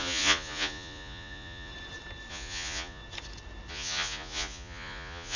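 Paper rustling in several short bursts: the pages of a book being handled and leafed through.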